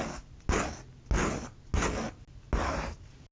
Sound effects > Objects / House appliances
Pencil aggressive (inwards)
Pencil scribbles/draws/writes/strokes aggressively inward.
draw, pencil